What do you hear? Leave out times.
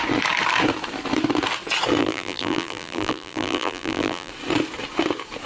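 A person crunching and chewing hard, clear ice cubes close to a clip-on microphone.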